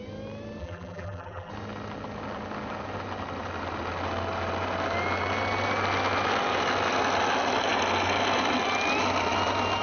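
Electric RC P-51D Mustang's brushless motor and propeller whining, rising in pitch in steps as the throttle comes up on the takeoff roll. It grows louder to a peak about seven seconds in as the model passes close, then fades, over a steady low hum.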